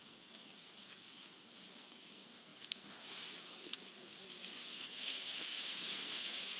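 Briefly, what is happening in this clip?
Dry straw rustling with a dense, hissy sound as armfuls of it are handled and spread out on the ground.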